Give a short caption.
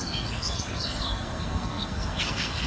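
Small birds chirping in short scattered bursts of high calls over a faint, steady low rumble of outdoor background noise.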